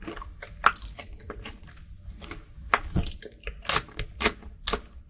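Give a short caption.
Close-miked biting and chewing of cooked, peeled shrimp.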